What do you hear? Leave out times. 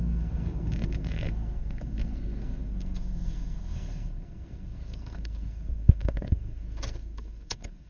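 A motor vehicle running close by on the street.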